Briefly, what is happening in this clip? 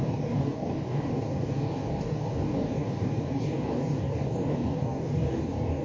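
Škoda 15T tram running along the tracks, heard from inside the car.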